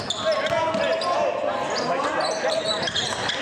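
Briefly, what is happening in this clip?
Indoor basketball game sound: a basketball being dribbled on a hardwood court, with sneakers squeaking on the floor, under the voices and shouts of players and spectators echoing in the gym.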